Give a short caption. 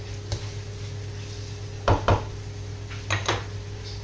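A spatula scraping and knocking against a nonstick wok as tuna is stirred.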